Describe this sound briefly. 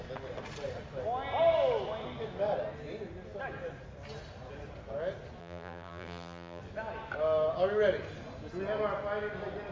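Indistinct voices of people talking nearby, not picked up as words.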